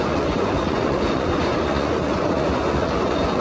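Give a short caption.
Loaded sugarcane bins of a cane train rolling steadily past, steel wheels running on the rails.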